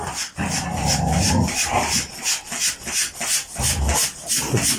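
A hand air pump worked in quick, even strokes, about three hisses a second, inflating the tube of a roll-up jigsaw puzzle mat. Over it a dog growls low, cries out sharply right at the start and gives a short rising whine near the end.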